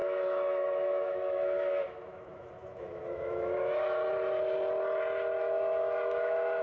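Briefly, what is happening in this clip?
Double-headed C11 and C10 steam locomotives approaching, their running noise slowly growing louder.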